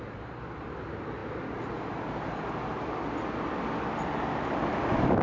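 Steady mechanical hum and rushing noise that grows gradually louder, then wind buffeting the microphone near the end.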